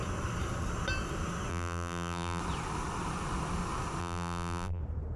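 Canister camp stove burner hissing steadily, with a single metallic clink about half a second in and hot water being poured into an insulated tumbler toward the end. The hiss cuts off sharply near the end.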